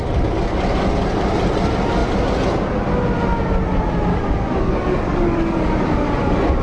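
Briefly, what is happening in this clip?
EMD GP-series diesel road-switcher locomotive running steadily as it moves slowly along the track.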